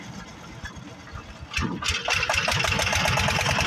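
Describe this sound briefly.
Single-cylinder diesel engine of a two-wheel power tiller chugging as it hauls a loaded trolley.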